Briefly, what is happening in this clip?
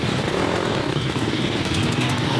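Several motocross bikes running together, idling and revving as they pull away one after another, the engine pitch rising and falling with each blip of the throttle. A few sharp clacks cut through now and then.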